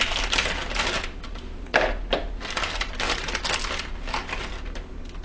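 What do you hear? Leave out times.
Crackers being handled by hand: a dense, irregular run of small clicks and crinkles.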